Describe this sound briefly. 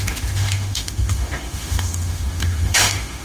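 Wood fire crackling under a wok: irregular sharp snaps.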